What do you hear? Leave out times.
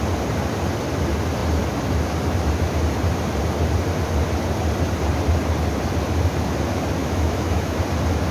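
Mountain waterfall pouring into a rock pool, with the stream rushing over boulders below it: a steady, unbroken rush of water.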